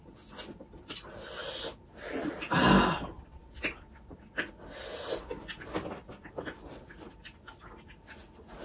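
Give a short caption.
Close-up eating sounds of people eating rice and curry with their fingers: chewing, lip smacks and short clicks.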